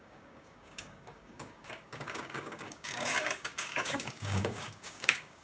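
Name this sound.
person moving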